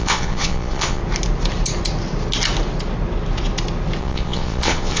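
Irregular light clicks and taps of small die-cut cardstock pieces being handled and pressed down on a craft desk.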